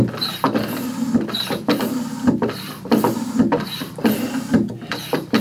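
Floor-standing hand tire pump worked in steady, rhythmic strokes, pushing air through an adapter into a motorcycle race suit's airbag to inflate it to about 4 PSI as a leak test.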